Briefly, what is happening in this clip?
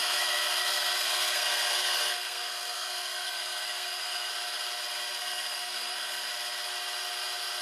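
Mini milling machine spindle running with an end mill taking a light clean-up cut, a couple of thousandths, off the face of a small brass part.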